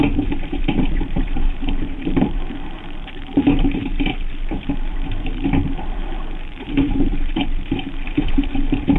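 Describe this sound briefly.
Rowing strokes in a Hudson Great White single scull.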